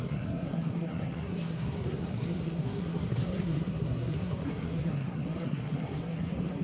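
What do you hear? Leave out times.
Small comb drawn through a Bernese mountain dog's thick coat, giving faint, irregular scratchy strokes over a steady low hum.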